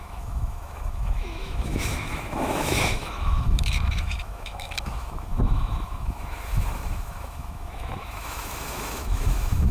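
Low wind rumble on the microphone, with bursts of rustling and scraping from dry pulled grass and weeds being handled in a wheelbarrow. The rustling is loudest a couple of seconds in and again near the end, as a rake works over the pile.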